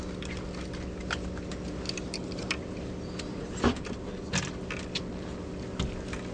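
Steady low hum of a docked boat's idling engine, with scattered clicks and clatter of carried fishing gear and a sharp knock about three and a half seconds in.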